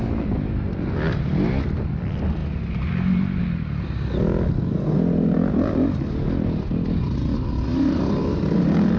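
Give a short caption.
Dirt bike engine revving up and down as it rides, its pitch rising and falling with the throttle, with wind buffeting the microphone.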